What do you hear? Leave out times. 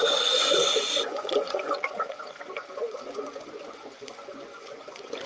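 Scuba diver breathing through a regulator underwater.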